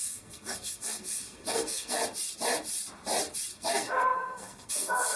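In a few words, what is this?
pencil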